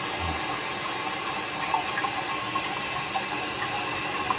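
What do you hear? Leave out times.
Toilet tank refilling through its fill valve after the water supply has been turned back on.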